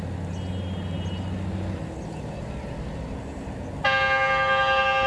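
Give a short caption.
GE GEU-40 diesel-electric locomotive approaching with a low, steady engine drone.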